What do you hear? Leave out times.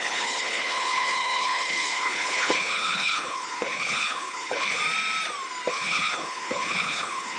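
Brushless handheld mini vacuum-blower switched on: its motor spins up to a high, steady whine.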